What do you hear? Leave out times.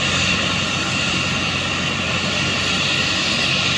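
Helicopter engine and rotor running steadily.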